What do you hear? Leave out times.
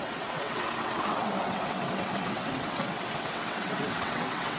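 Three-rail O-gauge model trains running on metal track close by, a steady rolling rumble of wheels and cars passing.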